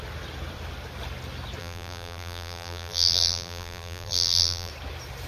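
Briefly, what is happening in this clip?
Creekside ambience: a small creek trickling under a steady low wind rumble on the microphone, with a few faint bird chirps.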